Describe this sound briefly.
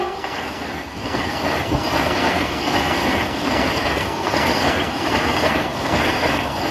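Indian Railways train passing with its locomotive horn sounding.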